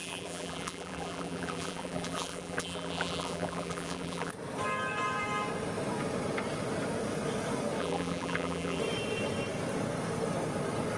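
Busy street ambience: steady traffic noise with vehicle horns honking, one near the start and a longer one about four and a half seconds in, with a few sharp clicks.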